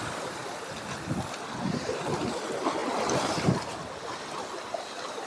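Small ocean waves washing and sloshing against shoreline rocks, with wind noise on the microphone; the wash swells a little around the middle.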